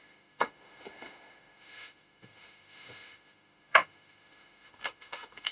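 Tarot cards being handled and laid on a wooden tabletop: a few sharp single taps, the loudest about three and a half seconds in, then a quick run of lighter clicks near the end as a card is drawn and set down.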